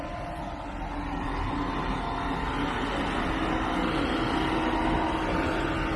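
Twin-turbo V6 of a Mercedes-AMG GLE 43 idling with a steady hum, growing louder for a few seconds in the middle and then easing.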